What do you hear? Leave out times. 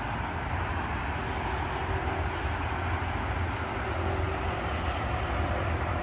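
Steady city street traffic noise: a continuous rumble of passing vehicles.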